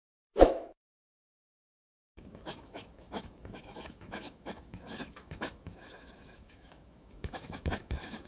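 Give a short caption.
Silence.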